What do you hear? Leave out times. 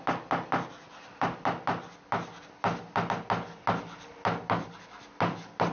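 Pen writing on an interactive whiteboard's screen.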